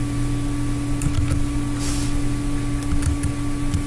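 A handful of short computer keyboard clicks, grouped around one and a half seconds in and again about three and a half seconds in, over a steady low electrical hum.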